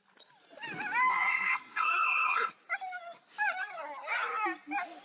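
A dog whining in a string of high, wavering cries, the first two long and the loudest, then several shorter ones.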